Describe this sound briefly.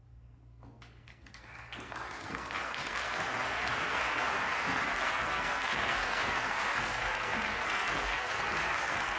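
Audience applauding to greet the performers as they come on stage.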